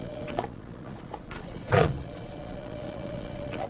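Hydraulic pot hauler straining against a plastic lobster-pot rope that holds without breaking, a steady whine, with a brief loud knock about two seconds in.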